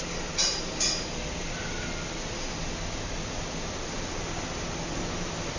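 Steady rushing noise with a faint low hum, typical of a cattle barn's ventilation fans, broken by two sharp knocks about a second in.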